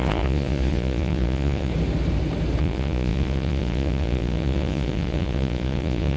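Static and low hum from a Timex T618T clock radio's speaker while it is tuned across the AM band between stations, with no station coming in. A couple of faint clicks come from the tuning buttons, one just after the start and one near the end.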